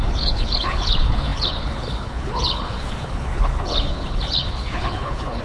Poznan, Jana III Sobieskiego housing estate - urban void algorithm
tall apartment buildings create a concrete tank that nicely reverberates any sound made among its space. gives an impression of being in great void. kids playing in the sandbox. grandmas walking kids around play area.
Poznan, Poland, 18 April 2014, ~10:00